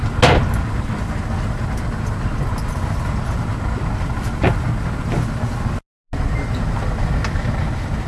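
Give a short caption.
Boat engine idling with a steady low rumble. Several sharp knocks sound over it.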